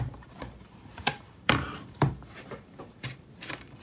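A handful of separate light knocks and clicks as a Stamparatus stamp-positioning tool is handled, lifted and moved off the craft mat. The loudest knock comes just under two seconds in.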